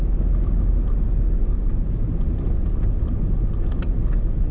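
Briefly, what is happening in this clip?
Truck engine and tyres droning steadily, heard from inside the cab while driving over a snow-covered road.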